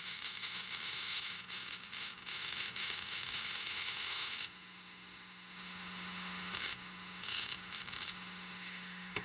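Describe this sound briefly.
Small pen-style rotary grinder running with a steady whine.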